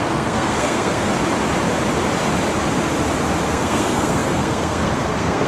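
Steady rushing noise of a Hong Kong MTR M-Train running along the tracks below as it departs Kowloon Bay station, with no distinct clanks or horn.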